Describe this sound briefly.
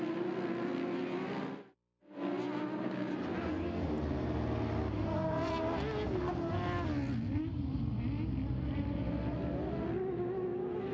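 Several racing UTVs' engines running hard, revving up and down as the pack races.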